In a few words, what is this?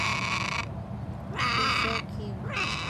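crow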